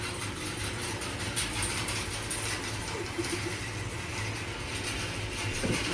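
Hay bale elevator running: a steady low motor hum under continuous fine mechanical rattling from the conveyor chain carrying bales up the incline.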